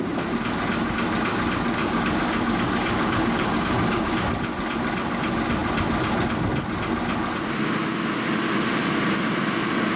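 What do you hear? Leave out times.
Small diesel locomotive running along the track, its engine and wheels on the rails heard from aboard.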